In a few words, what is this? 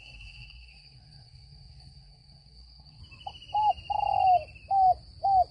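dove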